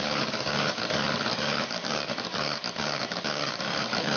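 Electric hand mixer running steadily, its beaters whisking eggs and caster sugar in a bowl for a sponge mix.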